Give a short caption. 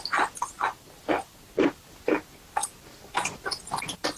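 Close-up crunching and chewing of a hard, brittle lump of chalk.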